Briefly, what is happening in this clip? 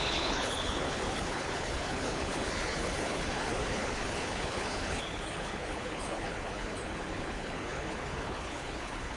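Steady background din of traffic and people around a busy airport terminal forecourt, an even rush of noise with no single sound standing out.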